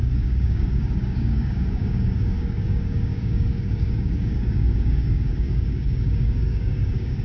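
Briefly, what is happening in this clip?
A loud, steady low rumble with a hum that wavers slightly in pitch.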